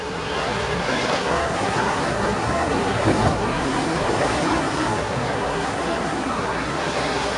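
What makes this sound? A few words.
noise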